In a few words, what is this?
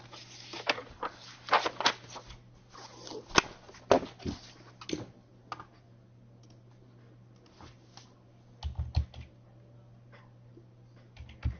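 clicks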